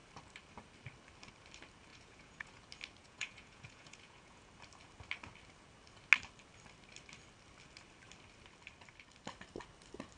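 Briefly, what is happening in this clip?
Underwater crackle of a rocky reef, heard through a camera's waterproof housing: irregular small clicks and crackles over a faint steady whine.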